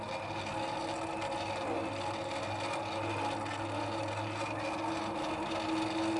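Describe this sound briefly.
Miniature ride-on park train running along its narrow-gauge track: a continuous grinding, rattling rolling noise of the wheels on the rails, with a steady hum beneath it.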